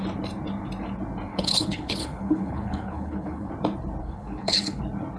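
Metal forks clinking and scraping against steel plates while noodles are slurped and chewed, in a few short separate bursts and clicks over a low steady hum.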